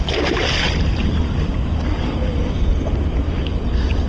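Giant snakehead thrashing at the water's surface, a loud splash in about the first second, then calm water with a low wind rumble on the microphone.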